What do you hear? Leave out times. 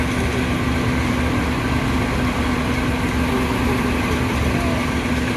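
Diesel engine of a Mitsubishi Fuso Aero King double-decker coach idling steadily while the coach stands stationary, with a constant low hum.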